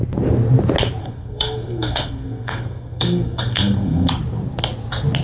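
Fingers snapping in a quick, uneven run of about fifteen sharp snaps, over a faint steady low hum.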